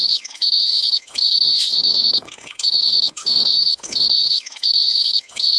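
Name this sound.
tone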